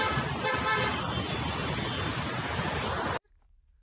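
Street traffic noise with two short vehicle horn toots in the first second. The noise cuts off abruptly about three and a half seconds in, leaving near quiet with faint, evenly spaced high chirps.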